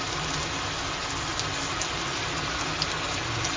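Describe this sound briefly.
Masala-coated raw banana slices shallow-frying in oil on a dosa tawa: a steady sizzle with frequent small crackles and pops.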